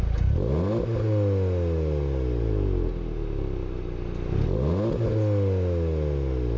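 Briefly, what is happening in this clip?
VW Golf R's 2.0-litre turbocharged four-cylinder exhaust.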